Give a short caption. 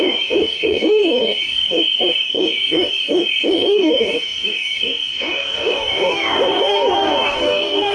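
Night ambience with repeated owl hooting in two long runs, over a steady high chirring trill.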